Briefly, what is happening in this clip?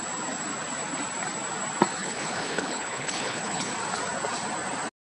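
Steady outdoor background hiss with a constant high-pitched tone over it and a few faint clicks.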